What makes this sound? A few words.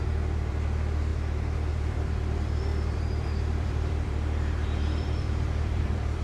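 hum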